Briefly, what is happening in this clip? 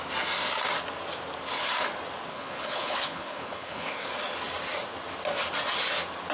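A scraper drawn again and again across an oak board, wet scraping strokes at an uneven pace as it lifts softened paste stripper and the old polyurethane top coat off the wood.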